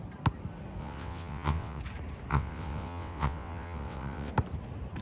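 Basketball dribbled on an outdoor asphalt court: five sharp bounces, about one a second.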